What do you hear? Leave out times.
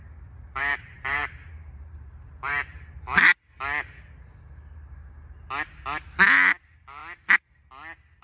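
Hand-blown duck call sounding series of mallard-style quacks in groups.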